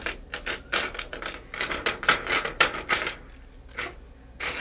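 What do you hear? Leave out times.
Peel-off lip gloss slime being stretched and squeezed by hand, giving off rapid, irregular crackles and clicks that sound like plastic packaging.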